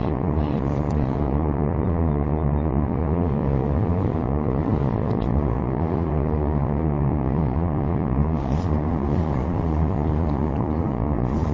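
A steady low rumble of outdoor background noise, with a few faint short ticks near the end.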